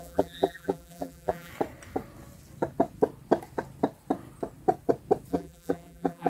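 A speckled mother hen clucking steadily in a rapid run of short clucks, about four or five a second: the steady brooding cluck of a hen settled over her brood.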